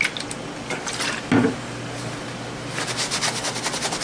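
A plastic alcohol bottle is handled with a few small clicks and set down on the table with one thump about one and a half seconds in. Near the end, a paper towel rubs in quick strokes on a fibreglass-reinforced nylon knife handle scale.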